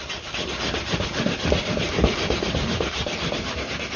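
Wooden burnishing slicker rubbed quickly back and forth along the dampened edge of a raw leather sheath: faint, fast rubbing strokes, friction burnishing that brings up a shine on the edge.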